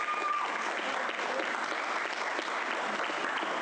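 Audience applauding, a dense steady clatter of clapping; a long held high tone cuts off about half a second in.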